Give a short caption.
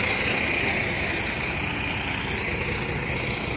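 A vehicle engine running steadily, a low hum.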